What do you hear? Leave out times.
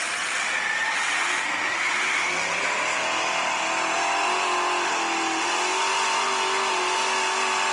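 Lifted mud-bog trucks on oversized tractor tyres driving through a mud pit, engines revving hard with the pitch climbing and falling over and over.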